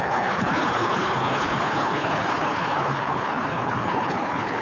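Car with a 1.9 TDI diesel engine driving away, its engine and road noise slowly fading. The TDI is reckoned to be a tuned one.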